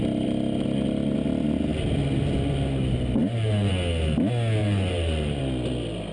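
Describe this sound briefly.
KTM 125 SX single-cylinder two-stroke motocross engine running under throttle.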